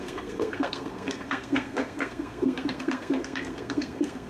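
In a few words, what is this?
paint cups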